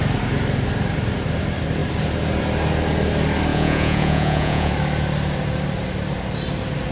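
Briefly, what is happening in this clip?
A motor vehicle engine running steadily.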